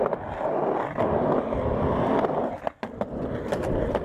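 Skateboard wheels rolling on the concrete of a skate bowl. The rolling cuts out briefly about three seconds in, followed by a few sharp clacks.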